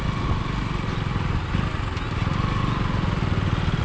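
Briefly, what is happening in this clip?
A car driving up a rough, broken mountain road.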